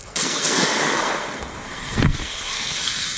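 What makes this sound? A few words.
sea waves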